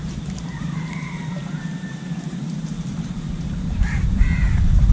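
Low steady rumble of wind on the microphone, with a few faint bird calls: one drawn out about half a second in and two short ones near the end.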